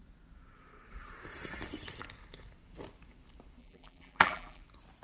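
Someone slurping a sip of ripe pu'erh tea from a small tasting cup, heard as a soft airy hiss that rises in pitch, followed by a few light clicks and a sharp knock about four and a half seconds in.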